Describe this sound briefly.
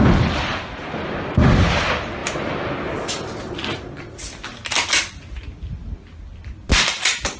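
Remington Model 12 pump-action .22 rifle being test-fired with .22 target rounds.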